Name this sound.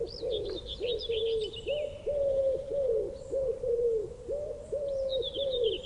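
birds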